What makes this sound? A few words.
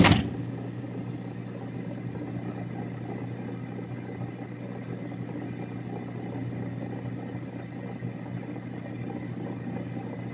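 sewing machine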